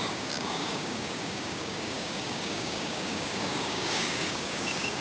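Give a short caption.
Steady wind rushing over the microphone and across the open lake.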